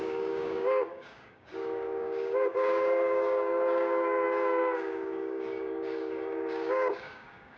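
1917 Baldwin 2-8-0 steam locomotive's chime whistle, several notes sounding at once, blown in blasts for a grade crossing: a blast of about a second, then a short one and a long one of about four and a half seconds, with the train running past.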